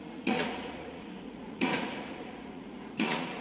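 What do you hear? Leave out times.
Pile driver at bridge construction striking in a steady rhythm.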